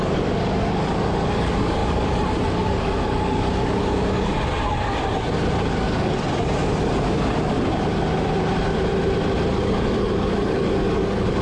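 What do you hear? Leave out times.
Go-kart engine heard from onboard at racing speed, its pitch rising and falling slowly as it accelerates along straights and eases for corners, over steady wind and tyre rush.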